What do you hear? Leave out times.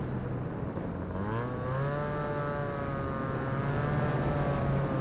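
Polaris Indy Trail snowmobile's Rotax 503 two-stroke twin running under way.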